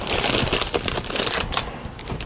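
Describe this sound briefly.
Plastic wrap and foam packing crinkling and rustling as a boxed soldering station is unpacked by hand, with a few small knocks.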